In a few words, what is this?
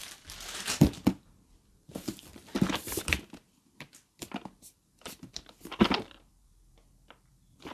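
cellophane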